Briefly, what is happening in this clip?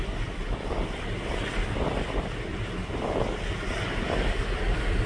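Wind buffeting the microphone on the open deck of a moving ferry, over a steady rush of water from the ship's wake.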